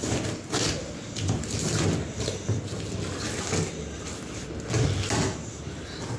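Scissors cutting through the plastic wrapping on a cardboard box, with crinkling plastic and irregular snips and clicks. A sharp click about five seconds in is the loudest sound.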